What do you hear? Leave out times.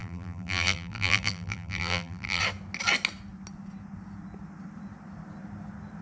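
Hand rasp scraping the cut end of a 3/4-inch copper pipe in short, quick strokes to take the burr off freshly chop-sawed pipe.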